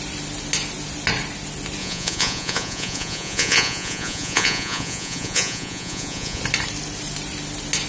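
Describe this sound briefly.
Metal spoons clinking and scraping against a stainless steel frying pan as smashed baby potatoes are turned, over a steady sizzle of potatoes frying in olive oil.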